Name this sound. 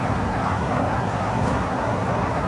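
traffic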